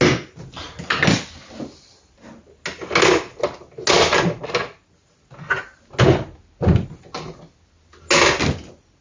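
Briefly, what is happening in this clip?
Irregular clicks, knocks and clatters of a screwdriver and the plastic casing of a computerized embroidery machine being handled on a wooden workbench during disassembly.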